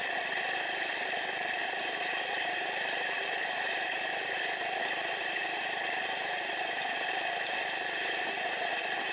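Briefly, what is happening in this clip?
Shallow river rapid rushing steadily over stones, heard from right at water level.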